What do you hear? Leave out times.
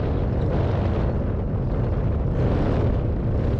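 Senior Telemaster RC plane's engine running, heard from a camera mounted on the plane under heavy wind rush on the microphone.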